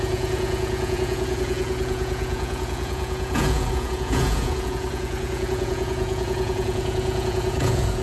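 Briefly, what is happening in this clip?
Yamaha MT-07's 689 cc parallel-twin engine idling steadily through its stock exhaust, with about seven quick throttle blips that rise and fall off sharply back to idle.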